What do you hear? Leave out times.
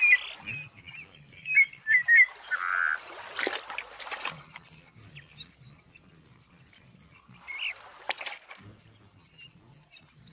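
Natural outdoor ambience full of short chirping animal calls.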